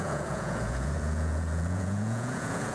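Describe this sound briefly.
Off-road 4x4's engine revving up and down, its pitch climbing sharply several times.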